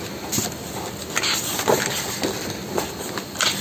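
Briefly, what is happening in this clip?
Sheets of a scrapbooking paper pad being turned one after another: paper rustling.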